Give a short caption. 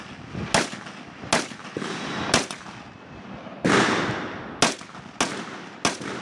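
Gunshots fired one at a time in a steady string.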